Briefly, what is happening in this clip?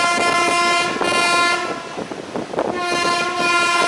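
Train horn sounding two long blasts on one steady note.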